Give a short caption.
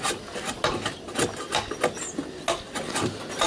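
Hand tools knocking and scraping on wooden poles as bark is stripped from them to make piles: a run of sharp knocks.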